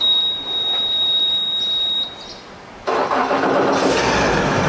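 A steady high beep lasts about two seconds, the warning buzzer sounding as the key is switched on. About three seconds in, the 2020 Suzuki DF140 four-cylinder four-stroke outboard cranks and starts, rises briefly in speed, then settles to a steady idle.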